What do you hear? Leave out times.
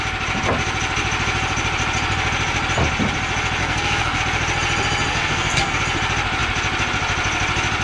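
Portable bandsaw sawmill's gas engine running steadily at idle, with several short knocks of wood and metal as the blank and sawn boards are handled on the mill bed.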